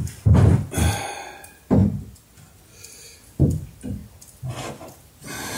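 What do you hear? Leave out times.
Wooden rail knocking against a wooden dory's hull as it is shifted and pressed into place.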